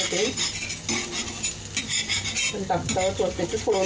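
A metal spatula scraping and clinking against an iron tawa in quick irregular strokes as kothimbir vadi pieces are turned while shallow-frying in oil, with a light sizzle of frying underneath.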